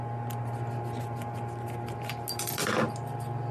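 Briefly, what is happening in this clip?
Metal-on-metal clinking of a flathead screwdriver working a stuck screw in the spotlight's aluminium housing.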